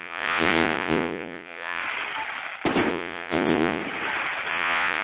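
Fireworks display going off: several loud bangs about a second apart, with crackling between them.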